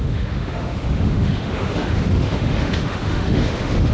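Wind buffeting a camcorder microphone outdoors: a heavy, steady low rumble.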